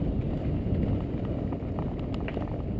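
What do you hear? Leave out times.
Mountain bike ridden fast down a dirt and grass trail: a loud, steady rumble of wind buffeting the onboard microphone and knobby tyres rolling over the ground.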